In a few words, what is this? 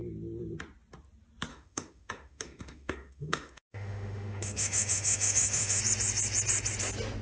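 cat call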